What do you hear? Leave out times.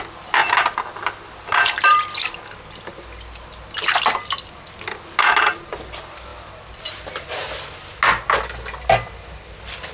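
Vegetables being rinsed by hand in a glass bowl of water: irregular splashes and drips, with sharp clinks of the vegetables against the glass bowl and a china plate.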